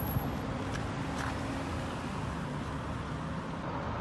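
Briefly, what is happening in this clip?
Street background noise: a steady low hum.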